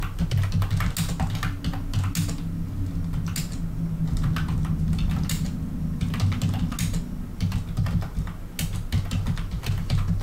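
Typing on a computer keyboard: irregular key clicks, in short runs with brief pauses, over a low steady hum.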